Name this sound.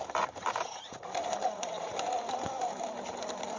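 toy truck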